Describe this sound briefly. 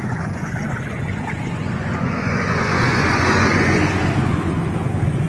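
A motorbike going by on the road.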